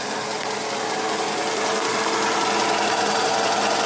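Pfaff 332 sewing machine running under its foot pedal: a steady motor whir and needle-bar clatter that slowly gets louder, with a single click soon after it starts, then stops abruptly at the end.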